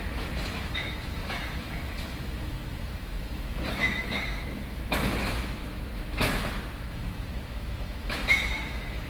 安康公園, Neihu District, Taipei City - Site construction noise